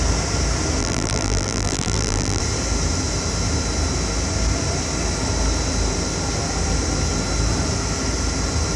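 Outdoor ambience dominated by wind buffeting the microphone as an uneven low rumble, with a steady high hiss and a few faint steady tones over it.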